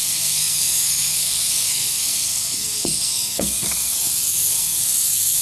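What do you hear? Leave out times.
Steam hissing steadily out of a pressure cooker's valve as the weight is held up with a spoon, venting the pressure before the lid is opened.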